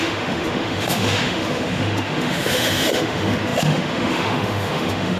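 Taped cardboard box being cut and pried open at its seam with a knife: a few sharp clicks and scrapes of the blade on cardboard, with short rustles of cardboard and packing tape.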